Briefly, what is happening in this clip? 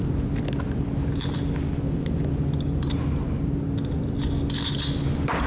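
Scattered light clicks, clinks and knocks of a Schmidt TeraValve's metal parts being handled and fitted by hand during reassembly.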